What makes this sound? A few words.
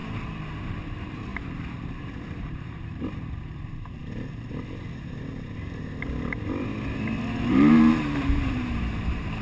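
dirt bike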